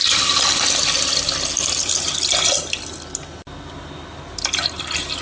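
Water poured from a jug into a pressure cooker of fried chicken and spice masala, splashing steadily for about three seconds. After that it goes quieter, with a few light sounds of a wooden spoon stirring the liquid.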